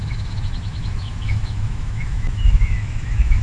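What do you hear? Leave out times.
Birds chirping and trilling in scattered short calls over a steady low wind rumble on the microphone.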